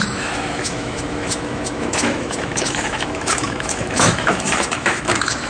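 Clicks and knocks from a semi-truck cab's door handle and door being worked open, the loudest knock about four seconds in, over a faint steady hum.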